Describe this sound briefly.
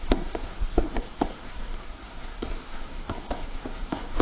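Stylus writing on a tablet screen.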